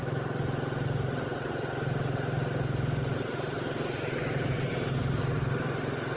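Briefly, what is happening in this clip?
Small motorbike engine running steadily at a slow cruise of about 30 km/h, with a steady rush of wind and road noise.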